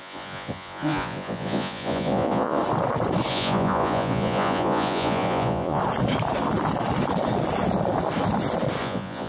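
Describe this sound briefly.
Wind buffeting the microphone.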